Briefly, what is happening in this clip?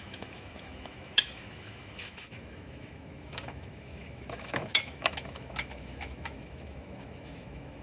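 Sharp metallic clinks and clicks of a wrench working on the Toyota Avanza 1.3's engine oil drain plug as it is loosened.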